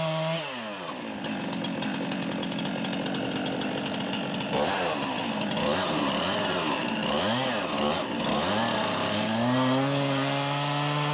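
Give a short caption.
STIHL two-stroke chainsaw running at high throttle while cutting into a tree trunk, its engine note wavering under the load of the cut.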